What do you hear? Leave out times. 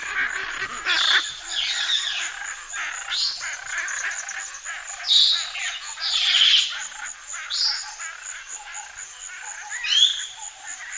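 Parrots calling.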